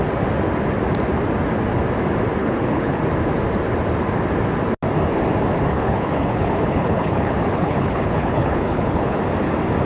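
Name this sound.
ambient noise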